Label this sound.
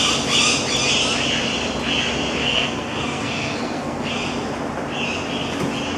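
bird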